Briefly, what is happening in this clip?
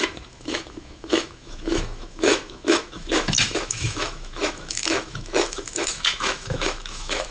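A person chewing and crunching a mouthful of stir-fried chicken gizzards with rice and fresh herbs, up close: an irregular run of crackly chewing sounds with a few sharper, louder crunches.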